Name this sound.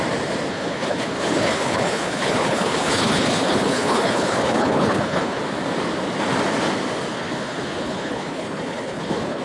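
ocean waves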